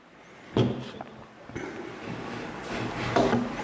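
Putty knife scraping and spreading sandable wood filler along the seam of two pine boards, with a sharp knock about a second in.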